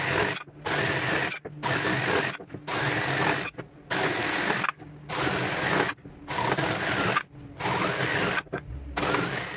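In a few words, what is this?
jigsaw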